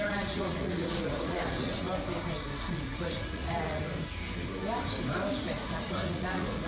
chatter in Irish pub
chatter, ireland, people, pub, women